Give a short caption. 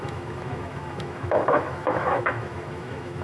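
Plastic wiring connectors and wire loom being handled, clicking and rattling in short bursts.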